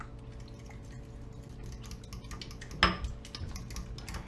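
A utensil stirring a creamy sauce in a glass bowl, with soft clicks and scrapes against the glass that come quicker in the second half. About three seconds in there is one sharper knock on the bowl.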